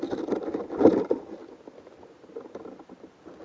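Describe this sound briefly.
A praying mantis and the Japanese grass lizard it is gripping and chewing, recorded close up on a leaf: crackling, rustling and scraping in three bouts, each with one sharp knock, separated by quieter pauses.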